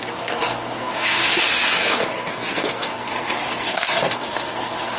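Rustling and scraping of packing and a figure being pulled out of a cardboard collectible box, with a longer sliding rustle about a second in and a few light knocks after it.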